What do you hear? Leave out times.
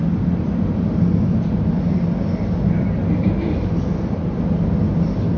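Z 50000 (Francilien) electric train heard from inside the passenger car while running: a steady low rumble of wheels and running gear with an electric hum.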